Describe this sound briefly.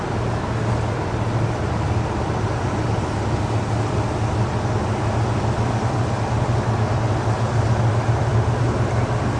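Motorboat engine running steadily at speed, a low hum with the rush of water from its wake.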